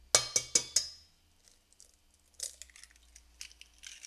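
An egg cracked over a stainless steel mixing bowl: four quick, sharp taps of the eggshell against the metal in the first second, with a short ring from the bowl, then a few faint clicks of shell.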